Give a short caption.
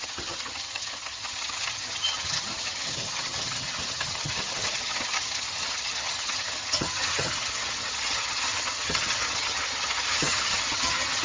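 Chopped mustard callaloo greens sizzling in hot oil in a pot as handfuls of greens are added, with a few sharp clicks now and then.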